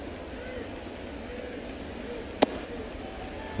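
Steady ballpark crowd murmur, then a single sharp pop about two and a half seconds in as the pitched baseball hits the catcher's mitt for a strike. A commentator's voice starts near the end.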